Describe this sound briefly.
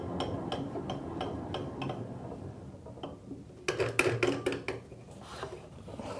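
Cabinet table saw's blade being raised by cranking the height handwheel, with the motor off.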